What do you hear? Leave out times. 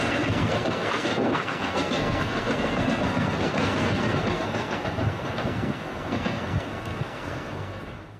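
Kintetsu limited express electric train pulling out of the station.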